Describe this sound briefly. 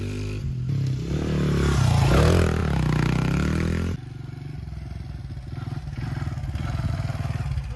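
2003 Honda XR100R dirt bike's single-cylinder four-stroke engine, revving up and down as the bike is ridden.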